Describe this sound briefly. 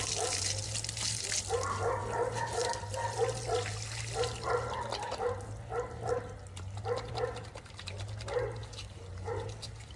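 Water from a garden hose spraying and splashing onto concrete, with a dog barking in repeated runs of short barks throughout.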